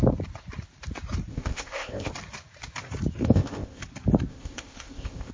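Hoofbeats of a ridden chestnut horse trotting past at close range on grass and a dirt track: a run of dull thuds with sharper clicks among them.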